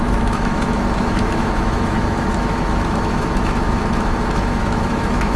Jazminų g. 13 - Large air vent amidst droplets
Large air vent of an industrial building humming amidst rain droplets dripping from the roof. Recorded with ZOOM H5.